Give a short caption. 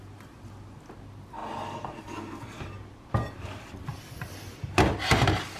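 Silicone spatula scraping and pressing cooked cauliflower florets in a baking dish.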